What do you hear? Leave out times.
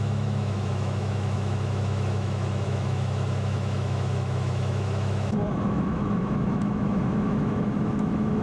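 Lamborghini V12 engine heard from inside the cabin at motorway speed, a steady engine note over road and wind noise.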